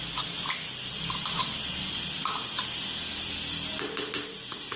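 A metal spoon scraping and tapping against a plastic yogurt pot and the plastic jug while spooning out yogurt: a few short light clicks and knocks, the loudest about two and a half seconds in and a quick cluster about four seconds in, over a steady background hiss.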